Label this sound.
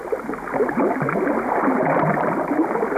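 stream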